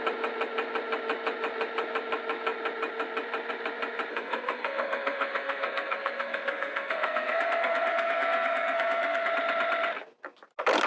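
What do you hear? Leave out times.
Juki straight-stitch sewing machine topstitching a zipper: motor hum with a steady rapid clatter of stitches.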